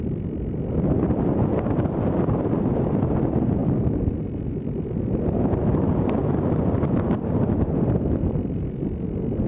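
Wind rushing over the onboard camera microphone of a model airplane in flight. The rush is loud and swells and eases every few seconds, with a thin steady high whine behind it.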